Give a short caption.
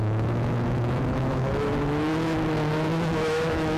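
Front-wheel-drive dirt rod race car's engine heard from inside the cockpit, running hard under acceleration, very loud throughout.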